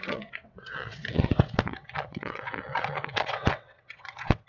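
Clear plastic bag of small plumbing fittings crinkling in the hands, with irregular crackles and clicks as the parts inside are handled.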